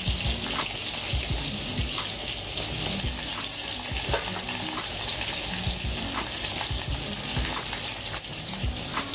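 Tempering in hot oil: vadagam and curry leaves sizzling and crackling, a steady hiss with scattered pops.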